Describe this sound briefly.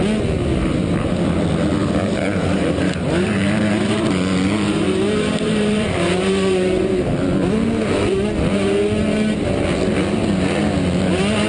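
Yamaha YZ125 two-stroke motocross engine at race pace, revving hard and stepping up and down through the gears, heard from onboard with wind rushing over the microphone.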